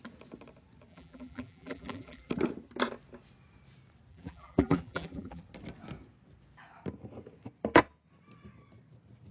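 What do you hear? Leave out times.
Clicks, knocks and rattles of an old Makita 4100NB cutter's metal housing and parts being handled and taken apart on a wooden bench.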